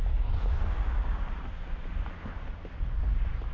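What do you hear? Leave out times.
Wind buffeting the microphone.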